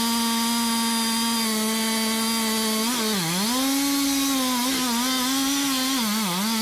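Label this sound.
chainsaw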